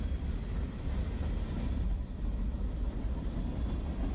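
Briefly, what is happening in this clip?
CSX freight train's cars rolling past steadily: boxcars, covered hoppers and tank cars with their wheels running on the rails. Wind buffets the microphone with a heavy low rumble.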